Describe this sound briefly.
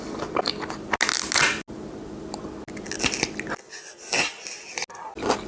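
Close-miked eating.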